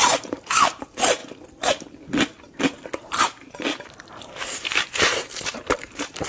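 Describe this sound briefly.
Close-miked biting and chewing of a burger.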